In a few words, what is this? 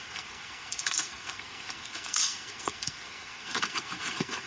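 hand saw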